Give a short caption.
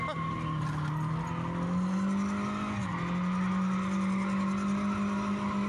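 BMW E30 engine held at high revs through a drift, heard from inside the cabin, with tyres squealing as the car slides.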